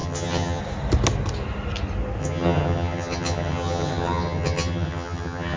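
Computer keyboard keys clicking as a few words are typed and corrected, sharp irregular clicks with some in quick pairs, over a low steady hum.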